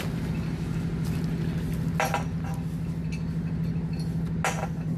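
Small petrol water pump (alkon) engine running steadily, driving water down the hose and drill pipe for manual well boring. Two sharp metal clinks, about two and a half seconds apart, sound over the engine.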